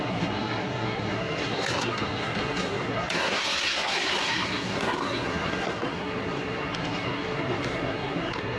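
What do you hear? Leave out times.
Steady rush of moving water, with occasional small knocks and clicks and three louder rustling swells from handling close to the microphone.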